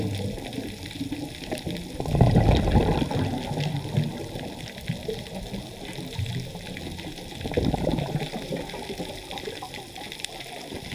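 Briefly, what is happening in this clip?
Underwater scuba breathing.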